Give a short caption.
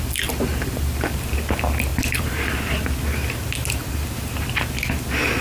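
A person chewing a mouthful of soft, buttercream-frosted funfetti cake: faint wet mouth noises and small smacking clicks over a steady low hum.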